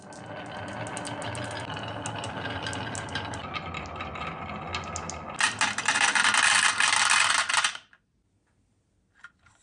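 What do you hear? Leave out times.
Hard marbles clicking one by one as they are set into the grooves of a wooden wave-track marble run.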